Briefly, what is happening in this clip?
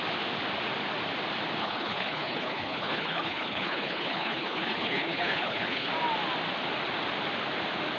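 Loud, steady rushing noise of flowing water, with a few faint short calls heard over it.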